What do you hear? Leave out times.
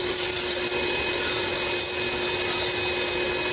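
Bandsaw running with a steady hum while its blade cuts through a wooden board.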